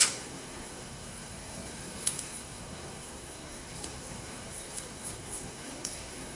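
Small parts being handled by hand: a sharp click about a quarter second in, another just after two seconds, then a few fainter ticks and taps.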